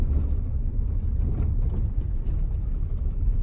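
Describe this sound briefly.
Cabin noise inside a moving shuttle van: a loud, steady low rumble of engine and road with occasional jolts.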